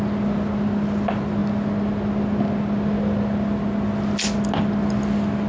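Metal pump parts knocking together as they are handled: three sharp clicks, one about a second in and two close together a little past four seconds in, over a steady low hum.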